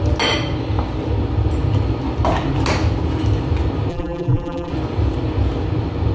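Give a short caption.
Metal serving spoon scraping and clinking against a stainless steel pot and a plate as soup is dished out: scattered sharp clinks.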